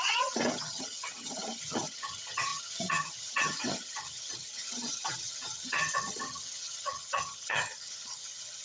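Sliced onions sizzling in oil in a nonstick kadai, stirred with a wooden slotted spatula that scrapes and knocks against the pan over and over, with the sharpest knocks about five and a half and seven and a half seconds in.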